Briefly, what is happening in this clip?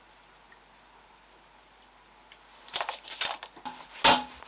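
Hammer striking nails into wooden beams.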